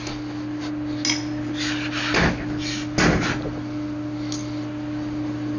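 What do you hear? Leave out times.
A few short scrapes and clicks of hand tools and parts being handled at an electric scooter's rear wheel.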